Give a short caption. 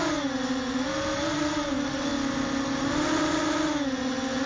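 Blackout Mini-H FPV quadcopter's brushless motors and propellers whining, heard through its onboard camera, the pitch rising and falling continually with the throttle.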